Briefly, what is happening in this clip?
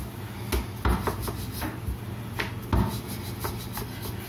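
Rolling pin rolling out a small ball of dough on a rolling board, with a handful of irregular sharp knocks as the pin and board knock together.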